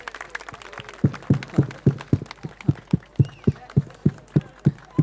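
A drum beating a steady rhythm of low thumps, about three to four a second, starting about a second in and growing fainter toward the end.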